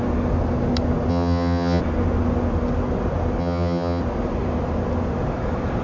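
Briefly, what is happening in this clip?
Union Pacific diesel locomotives hauling a freight train past, with a steady low engine rumble.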